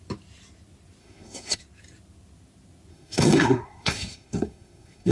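Steel cleaver knocking on a wooden chopping board while cut pieces of peeled Chinese yam are pushed together: a couple of scattered taps, then a louder cluster of knocks with a short metallic ring about three seconds in, and a few more taps.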